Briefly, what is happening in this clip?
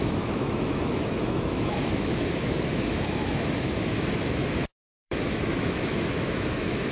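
Steady roar of water pouring through a dam spillway and rushing past the bank.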